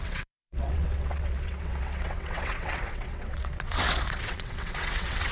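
Steady low background rumble of a big store. From about three and a half seconds in comes a crinkling, crackling rustle of packaging being handled. The sound cuts out completely for a moment near the start.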